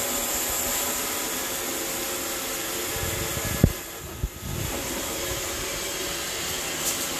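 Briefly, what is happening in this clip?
iRobot Roomba robot vacuum running, a steady whirring hum with a hiss from its motor and brushes.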